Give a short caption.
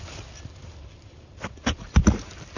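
Dry twigs and forest-floor litter crackling and snapping in a run of sharp cracks.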